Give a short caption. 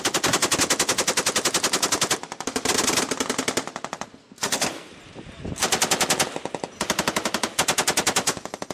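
Boat-mounted machine guns, a .50-calibre M2 and an M240, firing long bursts of rapid automatic fire, broken by a few short pauses.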